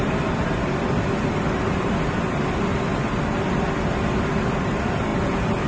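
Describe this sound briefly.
Barge unloading alluvial sand: a steady machinery drone with a constant hum under an even rushing noise of sand running out of the hold, unchanging throughout.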